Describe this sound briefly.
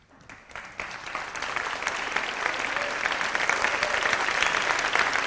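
Audience applause.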